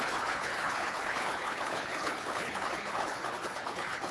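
A group of people clapping together in a loud, steady round of applause.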